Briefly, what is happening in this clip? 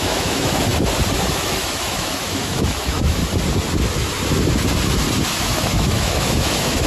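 Strong gusting wind through leafy trees.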